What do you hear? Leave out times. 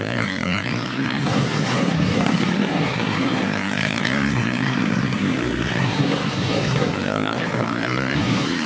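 Several motocross bikes racing on the track, their engines revving up and down in overlapping rising and falling pitches.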